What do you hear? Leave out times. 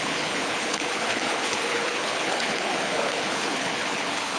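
Model train rolling along its track, a steady rushing whir of wheels and motor.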